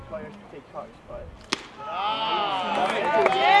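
A single sharp pop of a pitched baseball into the catcher's mitt about one and a half seconds in, followed by voices calling out from the field and stands.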